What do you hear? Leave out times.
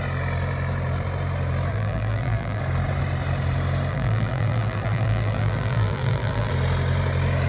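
Mahindra 575 DI tractor's diesel engine running steadily as it drives its cage wheels through a flooded paddy field.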